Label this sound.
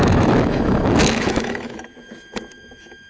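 wind noise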